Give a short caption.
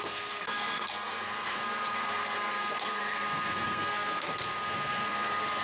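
A woodworking power tool running steadily with a constant whine, while wood knocks sharply several times as it is handled.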